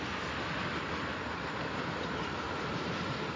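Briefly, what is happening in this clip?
Loaded tank cars of a freight train rolling past close by: a loud, steady rumble and clatter of steel wheels on the rails.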